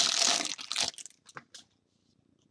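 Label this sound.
card pack wrapper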